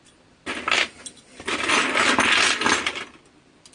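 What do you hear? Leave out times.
Small copper and brass scrap pieces (pipe offcuts, fittings and rings) clinking and rattling against each other as hands rummage through a heap of them.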